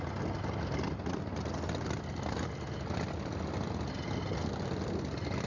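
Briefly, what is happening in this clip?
Several custom chopper motorcycle engines running together at close range, a loud steady engine noise.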